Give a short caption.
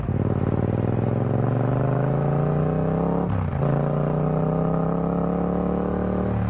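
Yamaha XSR700's parallel-twin engine through an Akrapovic carbon full exhaust with the dB killer fitted, ridden at low revs in slow traffic with several brief changes in the note.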